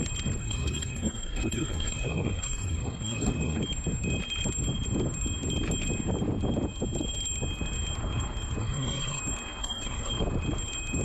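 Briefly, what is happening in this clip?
Mountain bike rolling over a dry dirt singletrack: tyre rumble and the bike rattling and knocking over bumps, with heavy wind noise on the handlebar camera's microphone. A steady high-pitched whine runs throughout.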